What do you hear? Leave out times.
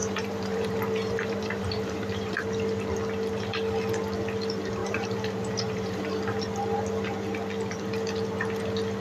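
Potato sticks deep-frying in hot oil: steady sizzling with scattered small pops and crackles, over a steady low hum.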